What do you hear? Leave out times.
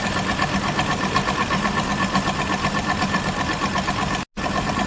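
STARPOWER QX6 mini hot-air Stirling engine running steadily on its methylated-spirits burner, the flywheel and linkages making a fast, even light clatter. The freshly assembled engine runs smoothly.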